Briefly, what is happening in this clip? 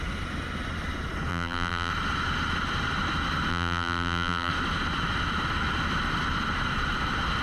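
UH-60 Black Hawk helicopter's twin turboshaft engines and main rotor running: a steady turbine whine over a low rotor hum.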